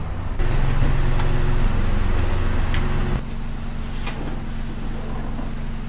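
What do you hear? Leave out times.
A vehicle engine idling steadily, with scattered clicks and knocks.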